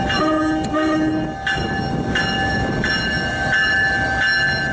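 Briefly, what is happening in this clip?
Passenger train going by with a rushing rumble of wheels on rail.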